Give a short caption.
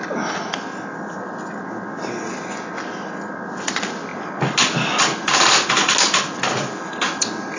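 A deck of tarot cards being shuffled and handled.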